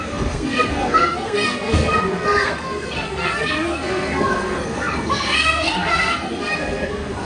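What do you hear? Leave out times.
Several young children playing and calling out in high voices, mixed with chatter.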